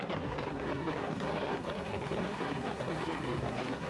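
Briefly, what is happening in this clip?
Passenger train running through floodwater: a steady noise of water being churned up and sprayed aside along the carriage, mixed with wind buffeting the microphone.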